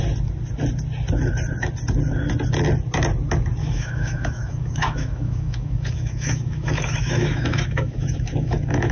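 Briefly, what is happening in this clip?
Paper being folded and creased by hand: irregular crinkles, scrapes and small clicks over a steady low hum.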